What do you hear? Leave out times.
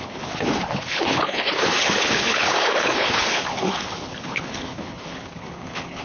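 Fishing reel winding in line with rapid, irregular clicking while a hooked bass is played.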